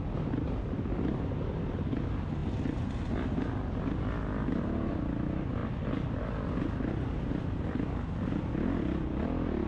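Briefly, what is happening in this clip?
Off-road motorcycle engine heard from the rider's helmet camera, revving up and down in short bursts over a slow, rutted trail.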